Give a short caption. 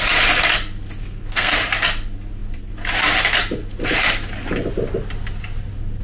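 A fabric roman shade being raised by its pull cord in about five tugs, each a short rasp of the cord running up through the shade and the fabric rustling as it folds.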